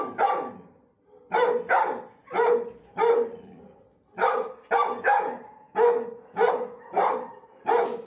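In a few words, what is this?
dog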